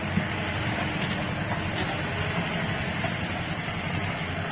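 Off-road jeep's engine running steadily as it drives along a rough dirt trail, with an even rumble of the ride and no change in pace.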